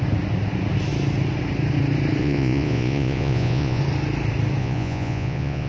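A steady low engine hum, swelling slightly one and a half to two and a half seconds in.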